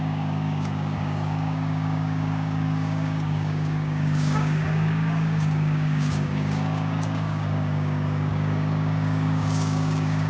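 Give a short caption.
A motor running steadily: an unchanging low hum.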